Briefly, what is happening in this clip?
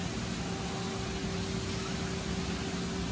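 Car wash tunnel machinery running: a steady rushing noise over a constant low electric hum.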